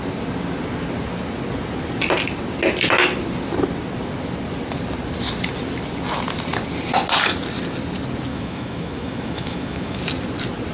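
Plastic gashapon capsules being handled and opened: a few quick sharp clicks of the plastic shells, a louder snap about seven seconds in as a capsule comes apart, and soft crinkling of the plastic-wrapped toy and paper insert.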